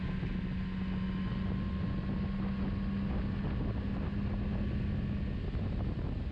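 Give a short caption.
Kawasaki Z900RS Cafe's 948 cc inline-four engine running steadily at road speed, its note rising and dipping a little, with heavy wind noise on the microphone.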